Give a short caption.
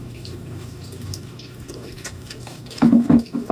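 Scattered light clicks and knocks of glass pieces being handled and set against the top edge of a glass aquarium.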